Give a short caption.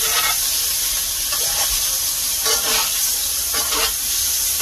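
Ribeye steaks and melted butter sizzling steadily in a tilted cast iron skillet while the butter is spooned over them.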